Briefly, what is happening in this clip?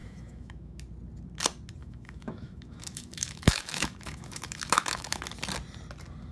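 Foil wrapper of an Upper Deck MVP hockey card pack being torn open and crinkled by hand: scattered small crackles and clicks.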